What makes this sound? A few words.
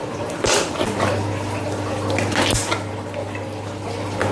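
slime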